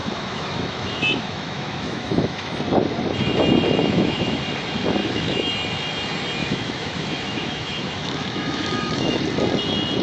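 Steady outdoor rumble over a city, swelling in uneven gusts, with a few thin high tones in the middle.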